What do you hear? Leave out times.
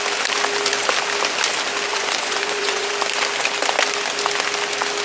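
Steady rain falling, a soft hiss with many separate drops tapping sharply.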